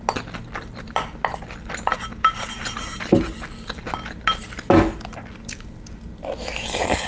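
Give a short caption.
Close-up eating sounds: a spoon clicking and knocking against a hot pot and bowl many times.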